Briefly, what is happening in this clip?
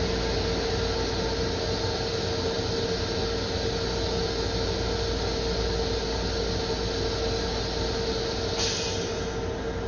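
Interior noise of a Long Island Rail Road M7 electric railcar running, heard from inside its restroom: a steady low rumble with a constant hum.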